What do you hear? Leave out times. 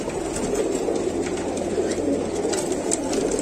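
A crowd of domestic pigeons cooing together in a packed coop, many overlapping coos forming one continuous sound, with scattered light clicks and scuffs.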